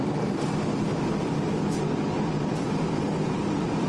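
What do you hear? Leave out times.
Diesel freight locomotive heard from inside its cab: steady engine and running noise with wheels clicking over the rail joints.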